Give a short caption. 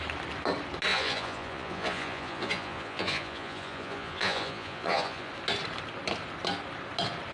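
A metal ladle scrapes and clanks against a wok as pork trotters and onions are stirred.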